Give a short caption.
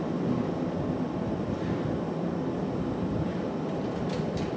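Steady roar of a glassblowing hot shop's gas-fired furnaces and exhaust ventilation, with a few faint clicks scattered through it.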